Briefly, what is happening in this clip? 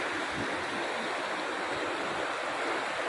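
Kunhar River rapids rushing over boulders: a steady, unbroken sound of white water.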